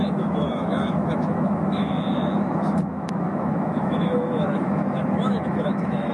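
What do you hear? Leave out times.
Steady, loud road and engine noise inside the cabin of a car moving at highway speed, a constant low rumble with no change in pitch.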